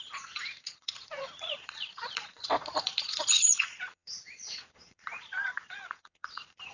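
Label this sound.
chickens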